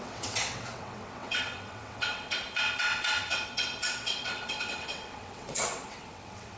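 Metal drum-brake hardware and tools clinking against the brake backing plate as a rear brake shoe is being fitted. It is a run of about a dozen sharp, ringing metallic clicks in the middle, with single clicks before and after.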